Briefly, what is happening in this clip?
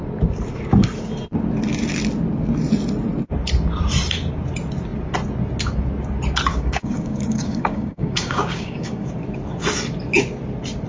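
A man eating grilled lobster close to the microphone: repeated short crunches, bites and chewing smacks.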